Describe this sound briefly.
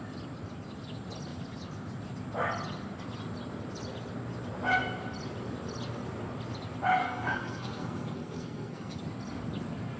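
A dog barking: about ten short single barks and small clusters at irregular intervals, over a steady low background noise.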